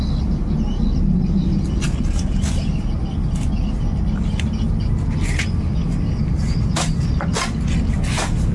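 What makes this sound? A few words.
handling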